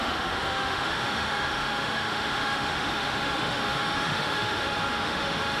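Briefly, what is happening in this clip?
Model airplane motor and propeller running steadily, picked up by the onboard camera, as a whine of several tones over a constant rushing noise.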